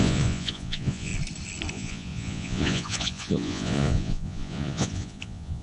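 Close-up rustling and handling noise with scattered small clicks and knocks, from a spinning reel and short ice rod being worked in the hands.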